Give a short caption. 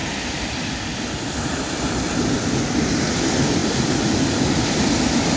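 Ocean surf breaking and washing up a sandy beach, with wind buffeting the microphone. The rush swells and eases as the waves come in.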